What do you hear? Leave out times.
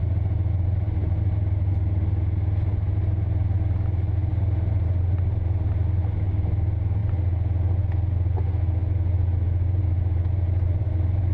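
Polaris Ranger XP 900 UTV's twin-cylinder engine running at a steady speed, a constant low drone that neither rises nor falls.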